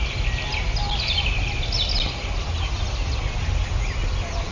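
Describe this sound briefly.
Wild birds calling over a steady low rumble.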